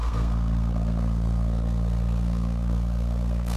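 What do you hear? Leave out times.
Fiat 500 Abarth's turbocharged 1.4-litre four-cylinder, breathing through a catless downpipe and a twin-muffler cat-back exhaust, heard from inside the cabin.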